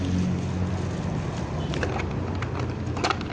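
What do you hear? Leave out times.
Plastic clipper attachments and a moulded plastic packaging tray being handled.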